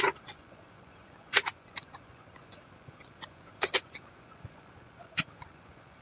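About a dozen small, sharp clicks and taps at uneven intervals, some in quick pairs: a small screwdriver and a tiny screw knocking against an open laptop's chassis while the screw is taken out at the M.2 slot and an M.2 SSD is fitted.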